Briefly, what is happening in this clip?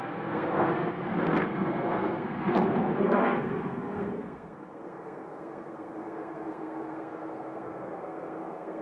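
Loud jet noise from the Avro Vulcan XH558's four Rolls-Royce Olympus turbojets as it flies overhead, swelling and pulsing with a wavering tone.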